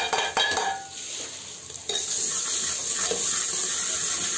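Steel ladle clinking and scraping against an aluminium pressure cooker while stirring an onion, tomato, garlic and green chilli masala frying in oil. A few sharp clinks come in the first second, then a steady sizzle rises sharply about two seconds in.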